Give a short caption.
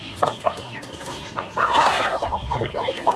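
Aseel roosters clucking in short, scattered calls as they feed on grain.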